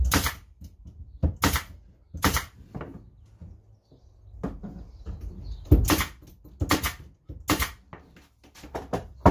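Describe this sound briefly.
Nail gun firing nails into softwood battens of a pine frame: about a dozen sharp shots at irregular spacing, some in quick pairs.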